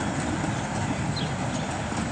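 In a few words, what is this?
train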